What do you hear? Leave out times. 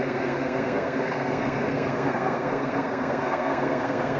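Helicopter hovering close overhead: loud, steady rotor and engine noise with a low, even hum.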